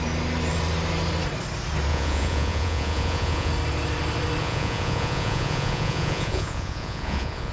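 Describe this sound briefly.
Freightliner Classic semi truck's Detroit diesel engine, heard from inside the cab, running under load. Its note changes in steps several times, typical of gear changes.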